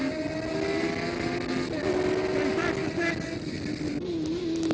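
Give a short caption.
Tyrrell P34's Ford-Cosworth DFV V8 racing engine at speed, heard onboard.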